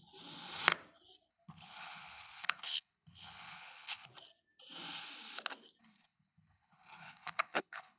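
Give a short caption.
A knife blade slicing through a packed block of kinetic sand, giving a gritty crunch with each cut. There are about nine cuts with short pauses between them, and several end in a sharp tap.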